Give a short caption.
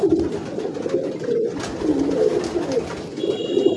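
Domestic pigeons cooing continuously in a loft, several birds' coos overlapping.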